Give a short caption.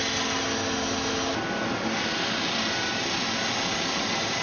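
Steady machinery noise of a die-casting foundry cell: a constant hum and hiss with several held tones, some of which shift a few times, and no distinct impacts.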